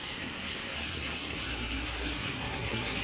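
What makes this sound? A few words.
car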